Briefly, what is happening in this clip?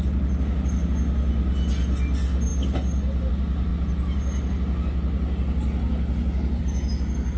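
Diesel crawler dozer running steadily as it works, a constant low engine drone, with a few faint high squeaks and clicks over it.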